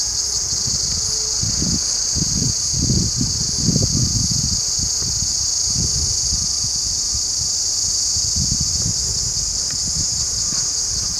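A steady, high-pitched drone of an insect chorus. Low gusty rumbles of wind on the microphone come and go, strongest about one to five seconds in.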